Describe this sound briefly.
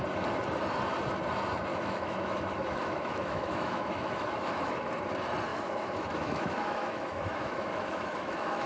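Electric dirt bike's motor and drivetrain whining at a steady pitch while riding over a grassy dirt trail, with tyre and trail noise underneath.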